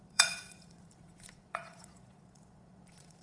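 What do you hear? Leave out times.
Metal spoon clinking against a ceramic bowl while bibimbap is mixed: about five sharp, briefly ringing clinks.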